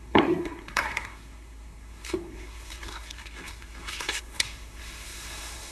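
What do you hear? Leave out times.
Wet string mop in a plastic bucket with a wringer basket: water sloshing and dripping, with several knocks of the mop against the bucket.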